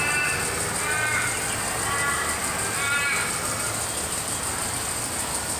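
A bird calling: four short calls about a second apart, then stopping, over a steady high hiss.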